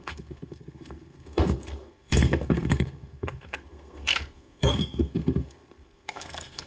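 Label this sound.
tool parts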